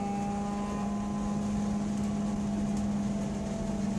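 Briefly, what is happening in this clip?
Honda Integra DC2's four-cylinder engine heard from inside the cabin at high revs, its pitch climbing slowly under load.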